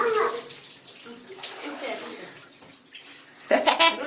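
Water poured from a mug over a child's head in a bath, splashing. A voice is heard briefly at the start, and a loud voice breaks in suddenly near the end.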